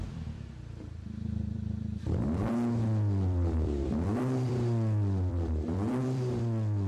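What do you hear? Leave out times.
Volkswagen Golf 8 GTI's 2.0-litre turbocharged four-cylinder revved repeatedly while standing still, through an Armytrix turbo-back valvetronic exhaust.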